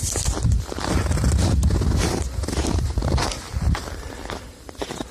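Bare feet running on snow: a quick, uneven run of soft footfalls. The steps thin out and the sound grows quieter about four seconds in.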